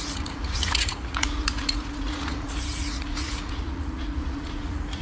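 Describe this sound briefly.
Aerosol spray paint can (Loop Colors) hissing in many short bursts as paint is sprayed onto a wall, over a steady low rumble and a faint steady hum.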